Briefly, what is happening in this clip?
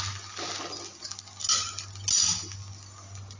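Metal spatula scraping and knocking against a cast-iron tawa while a besan-and-bread cheela is flipped over.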